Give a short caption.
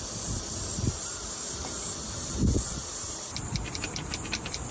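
Crickets chirping in a steady high trill, with the background changing abruptly several times.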